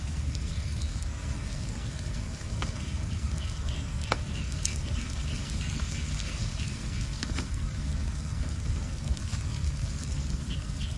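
Shallow floodwater running across a road as light rain falls into it: a steady low rush with scattered drips and splashes. Short high chirping calls of small animals repeat in the background, most clearly in the middle and near the end.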